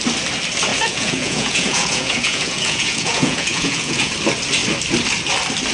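A hailstorm's steady downpour, hail and rain pattering densely on the ground and roof.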